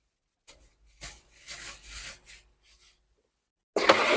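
Soft, intermittent rustling and rubbing as plastic bags of raw meat are handled, followed near the end by a sudden, much louder burst of handling noise.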